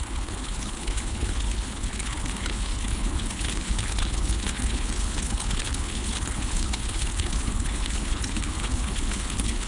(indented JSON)
{
  "title": "Utena, Lithuania, under the umbrella",
  "date": "2021-04-01 16:30:00",
  "description": "strangely, 1st April, snow is falling down and I standing under the umbrella with ambisonic headset listening to quarantine town...",
  "latitude": "55.51",
  "longitude": "25.59",
  "altitude": "113",
  "timezone": "Europe/Vilnius"
}